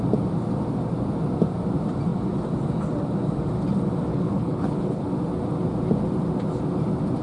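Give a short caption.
Jet airliner cabin noise while taxiing: a steady engine and air hum heard from inside the cabin, with a faint steady tone and a few light knocks and rattles.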